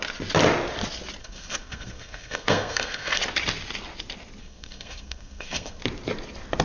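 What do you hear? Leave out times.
Black cardstock being folded along its score lines and the creases pressed down: paper crackling and rustling.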